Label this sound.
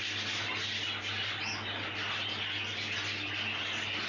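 budgerigar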